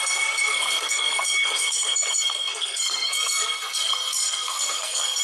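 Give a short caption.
Horses' hooves clip-clopping on a paved street as ridden horses and horse-drawn carriages pass one after another, over a background of people chatting.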